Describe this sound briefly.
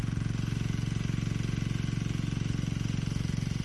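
Engine of the irrigation water pump feeding a rain gun sprinkler, running steadily at constant speed as a low drone with a fast even beat.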